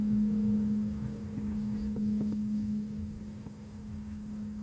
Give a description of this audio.
St-Lubin des Cinq Fonts (Eure-et-Loir), Chapelle, Cloche en volée manuelle